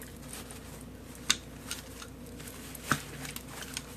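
Hands untying and opening a satin drawstring pouch: scattered soft fabric rustles and small sharp clicks, the sharpest about two and a half seconds in, over a steady background hum.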